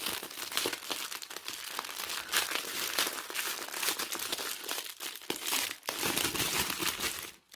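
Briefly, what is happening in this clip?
Clear plastic wrapping around a roll of bagged diamond-painting drills crinkling steadily as it is handled.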